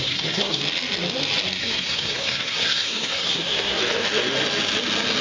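Indistinct chatter of several people talking over a steady hiss, with a laugh about four seconds in.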